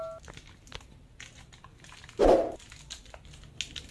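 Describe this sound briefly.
Cardboard and paper packaging crinkling and crackling in small hands as a box is opened and a folded sheet pulled out.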